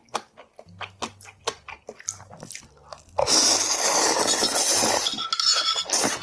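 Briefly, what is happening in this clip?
Close-up eating sounds.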